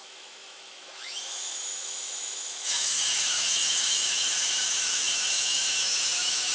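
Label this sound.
circular saw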